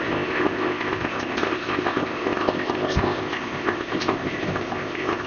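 Steady bubbling, crackling hiss of food cooking on the stove, with a few faint light clicks.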